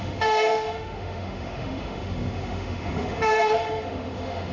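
Two short train horn blasts about three seconds apart, over the steady rumble of a passenger train pulling out of a station.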